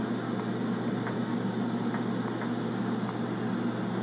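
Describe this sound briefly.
Chicken wings sizzling in sauce in a frying pan: a steady sizzle with a few faint pops, over a constant low hum.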